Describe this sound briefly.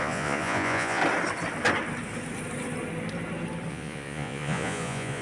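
Excavator loading a tipper truck: diesel engine running steadily.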